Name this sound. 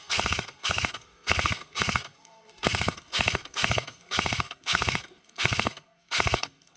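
airsoft rifle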